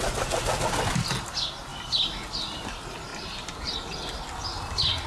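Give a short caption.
Small garden birds chirping: many short, sharp high chirps repeating throughout.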